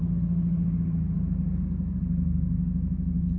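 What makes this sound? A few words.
motor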